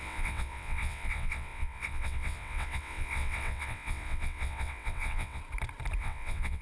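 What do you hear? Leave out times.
Honda CRF450X single-cylinder four-stroke dirt bike engine running under way on a trail, heard from a helmet-mounted camera. Wind buffets the microphone heavily throughout.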